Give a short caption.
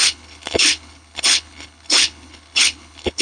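Kapalabhati yoga breathing.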